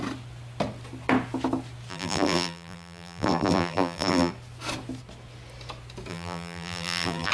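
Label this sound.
tools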